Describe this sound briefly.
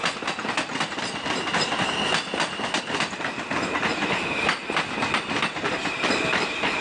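New York City Subway R160A train running past close by, its wheels clattering over the rail joints and switches in dense, rapid clicks.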